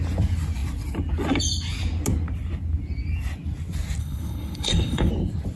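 A few light metal clicks and clinks as the spider and side gears are worked out of an open differential carrier and laid down on a rag, the loudest pair of clinks near the end, over a low steady hum.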